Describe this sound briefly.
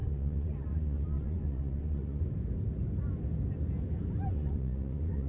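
Airliner cabin noise aboard an Airbus A319 in flight: a loud, steady low rumble of engines and airflow.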